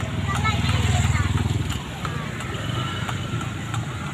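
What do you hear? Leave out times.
Hooves of a cart horse clip-clopping on the road as it pulls a horse-drawn cart, amid street noise.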